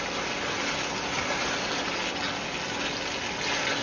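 Tomato purée and paste frying in oil in a pot: a steady, even sizzle.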